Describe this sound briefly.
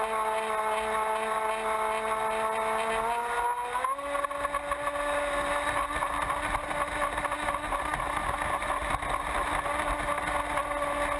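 Miss Geico RC racing catamaran's motor running at speed, heard from on board over the hiss of spray.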